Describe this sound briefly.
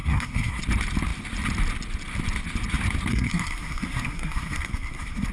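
Mountain bike riding fast down a rough dirt singletrack: a steady rumble of tyres on the trail with frequent irregular knocks and rattles from the bike over bumps, and wind buffeting the action camera's microphone.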